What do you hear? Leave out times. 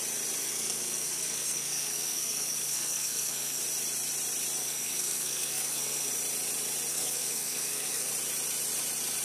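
Woodland Mills HM122 portable bandsaw mill's 7 hp gas engine running steadily under load as the band blade saws lengthwise through a sycamore log.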